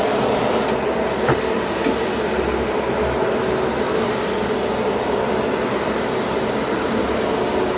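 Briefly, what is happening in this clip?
Lithium-ion electric forklift running: a steady electric motor whine throughout.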